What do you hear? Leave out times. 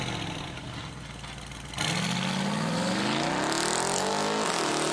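Mercedes-AMG G63's twin-turbo V8 through catless downpipes and a valved performance catback.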